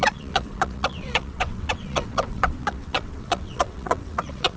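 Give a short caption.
Flock of chickens feeding on maggots scattered over bare dirt.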